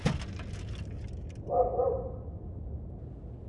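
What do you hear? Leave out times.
Several crashes and thuds spread out over the stretch, from a desktop computer tower being wrenched from its desk and thrown.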